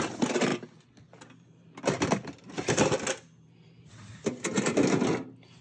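Tin lunchboxes being handled: metal lids, wire latch and handle clatter and the contents rattle. The sound comes in three bursts of about a second each, at the start, about two seconds in, and about four and a half seconds in.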